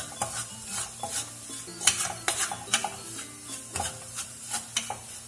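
Wooden spoon scraping and stirring a crumbly margarine-and-flour roux around an aluminium saucepan, in quick repeated strokes about two or three a second. The roux is cooked and pulling away from the pan, nearly ready for the milk.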